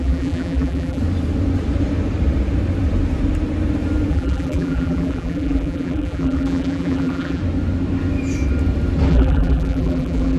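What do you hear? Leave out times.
Caterpillar 320D excavator's six-cylinder diesel engine running steadily, heard from inside the cab, while the boom swings a full bucket of earth.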